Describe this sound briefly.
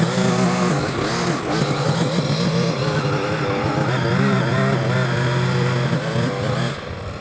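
Small petrol engine of a handheld yard power tool running hard at high throttle.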